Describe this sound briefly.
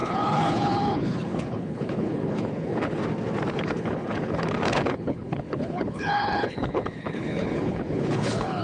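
Wind rushing over the microphone of a rider on a moving roller coaster, with riders screaming over it several times.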